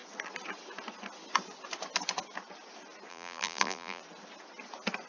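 Computer keyboard typing: faint, scattered keystrokes at an uneven pace, with a few short clusters of quick taps.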